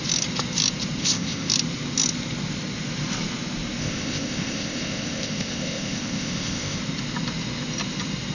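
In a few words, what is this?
ratchet wrench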